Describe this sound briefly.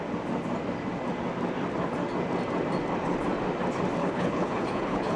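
Running noise inside a Nagoya Municipal Subway 3050-series car between stations: a steady rumble of steel wheels on rail with scattered clicks. It carries the knock of flat spots on the wheels.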